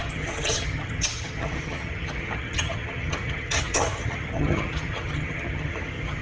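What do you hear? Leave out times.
Close-up eating sounds: wet sucking and chewing on octopus tentacles in chili oil, with scattered sharp clicks of chopsticks against a porcelain bowl.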